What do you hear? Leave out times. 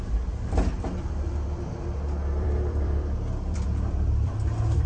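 A vehicle's steady low rumble as it moves.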